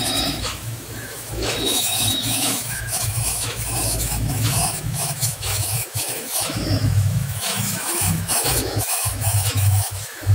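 Pencil lead scratching faintly on paper in short, repeated strokes while drawing, over a low steady hum.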